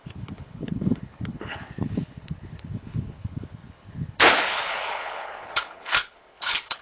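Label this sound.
rifle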